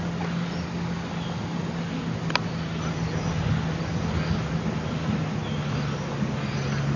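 Steady high-pitched drone of insects over a pond, with a low steady hum underneath and a single sharp click about two and a half seconds in.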